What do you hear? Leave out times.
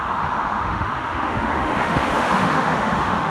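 Road traffic.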